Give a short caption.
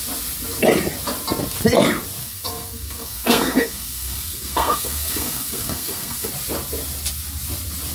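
Chicken nuggets frying in hot oil in a metal pan, sizzling steadily.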